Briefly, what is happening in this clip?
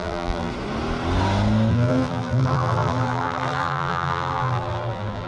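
A car's engine revving up as the car accelerates hard past, rising in pitch.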